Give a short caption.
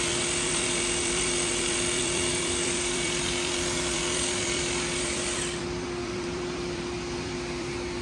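Electric livestock clippers running steadily while cutting the hair of a cow's tail switch: a constant motor hum over a hiss of cutting.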